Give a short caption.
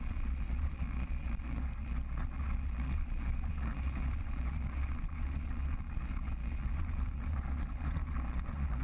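Off-road vehicle engine running under way.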